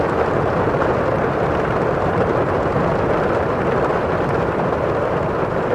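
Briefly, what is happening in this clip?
Waterfall cascading over rocks into a pool.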